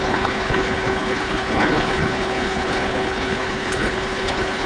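Steady background hum and fan-like hiss of a workshop with a constant tone, with a few faint clicks and taps of handling.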